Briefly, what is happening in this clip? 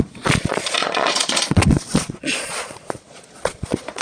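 Handling noise from small toys and a phone camera being moved over a plastic toy playset: a run of irregular clicks, knocks and scrapes.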